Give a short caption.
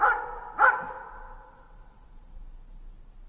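A dog barking in the distance, with echo.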